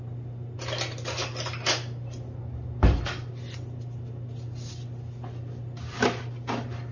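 Measuring spoons clicking and rattling as they are handled, with one dull thump about halfway through, over a low steady hum.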